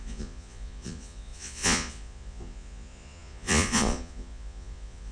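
A bench chisel pushed by hand through wood, making two short crunching cuts about two seconds apart as chunks of wood split away from a halving-joint notch.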